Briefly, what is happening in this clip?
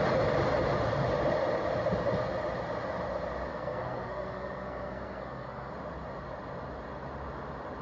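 Diesel multiple-unit train at a platform.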